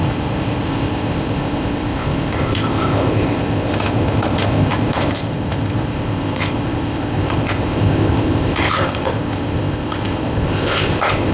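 Steel screwdriver tip poking and scraping inside a metal shaper gearbox housing, giving scattered light metallic clicks and scrapes over a steady low hum.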